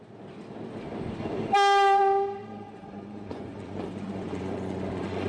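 Diesel locomotive on a narrow-gauge factory line running with a steady engine hum, heard from its cab. About one and a half seconds in it gives one short horn blast, a warning as it approaches a level crossing.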